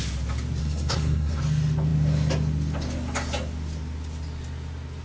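A few short clicks and knocks as the metal parts of a camp stove are handled and its cooktop is opened, over a steady low hum that swells and fades.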